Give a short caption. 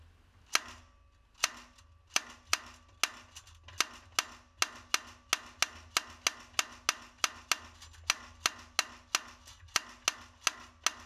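1862 Gatling gun being hand-cranked.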